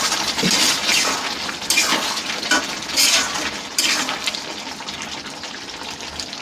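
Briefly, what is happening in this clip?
Spatula stirring and scraping thick chicken curry in a kadai over a gas flame while the curry sizzles; the dish is cooked down to the thick kosha stage and nearly done.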